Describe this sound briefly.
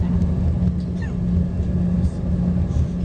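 Cabin noise of an Embraer ERJ 145 regional jet during landing: a loud, steady low rumble with a constant hum from its rear-mounted turbofan engines and airflow.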